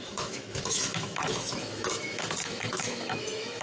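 Metal spoon and fork clinking and scraping against a plate, in irregular sharp taps that come in little clusters.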